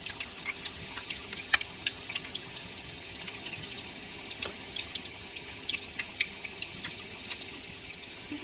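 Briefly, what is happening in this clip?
Oil sizzling and crackling as breadcrumb-coated croquettes shallow-fry in a pan.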